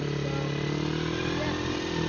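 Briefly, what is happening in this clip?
Single-cylinder four-stroke engine of a 110cc quad (ATV) running steadily under way.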